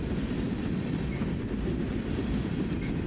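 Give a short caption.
Freight train of tank cars and boxcars rolling past close by at steady speed, a loud, steady noise of wheels on rail.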